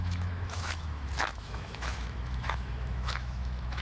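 Footsteps crunching through dry leaf litter and twigs, about one step every half second or so, over a steady low hum.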